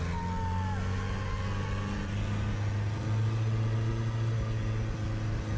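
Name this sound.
boat engine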